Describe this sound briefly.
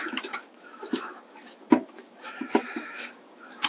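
A few faint, sharp metal clicks and taps, spaced irregularly, from a wrench working on an air-brake slack adjuster.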